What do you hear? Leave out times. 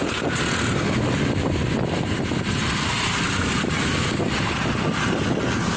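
Wind buffeting the phone's microphone: a steady, low, irregularly fluttering rumble.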